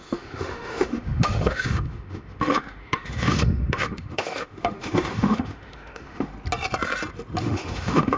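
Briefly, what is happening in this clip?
Metal spoon scraping and clinking against a plate as the last rice and soto ayam broth are gathered up, close-miked for ASMR, with chewing in between.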